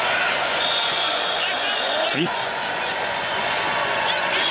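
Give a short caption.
Steady stadium ambience on a college football TV broadcast: an even wash of crowd and field noise, with faint distant voices heard through it.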